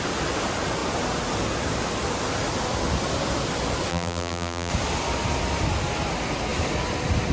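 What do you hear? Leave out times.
Steady rushing of white water from a mountain waterfall and fast creek, an even hiss with no break.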